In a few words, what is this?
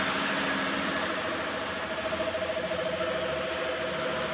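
machine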